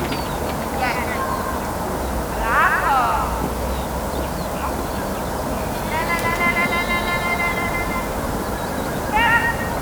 Poznan, Nad Rozanym Potokiem - dog training
a girl training her dog on an obstacle course. the area is located among garages so her enthusiastic shouts get reverberated of nearby walls. (roland r-07)
Poznań, Poland, 24 March 2019, ~15:00